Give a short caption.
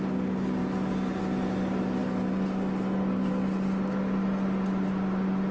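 Amphibex AE400E amphibious excavator running its hydraulic rotary rock grinder against rock and rubble at the waterline: a steady, loud machine drone with a strong low hum.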